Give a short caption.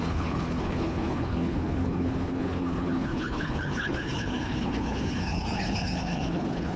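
An engine running continuously, its pitch dipping and rising again several times, with about half a dozen short high-pitched squeals over it.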